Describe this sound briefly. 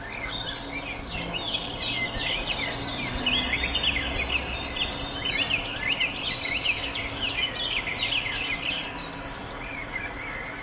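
Chorus of many birds chirping and twittering at once, with short, very high calls coming again and again over it.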